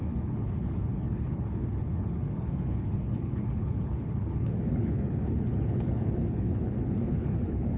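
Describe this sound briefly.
Airliner cabin noise inside an Airbus A330-200 in flight.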